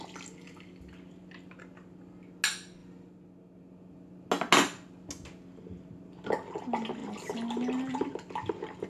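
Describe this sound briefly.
Kitchen utensils and cups being handled on a counter: scattered clicks and clinks.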